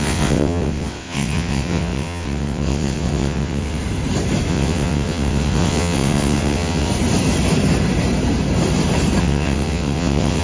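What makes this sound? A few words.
train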